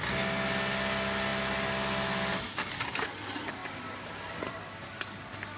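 Industrial lockstitch sewing head of an automatic hemmer running at speed for about two seconds, a loud steady pitched hum, then stopping abruptly. It is followed by scattered sharp clicks and knocks from the machine's mechanisms.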